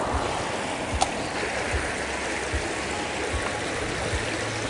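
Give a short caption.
Steady rush of river water flowing.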